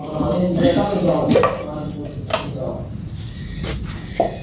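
A voice talking faintly in the background for the first couple of seconds, with a few short, light knocks spread through the rest.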